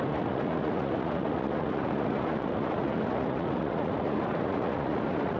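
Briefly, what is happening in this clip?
BMW R1150R motorcycle cruising at a steady speed: the boxer-twin engine running under a constant rush of wind on the handlebar-mounted camera, with no change in speed or revs.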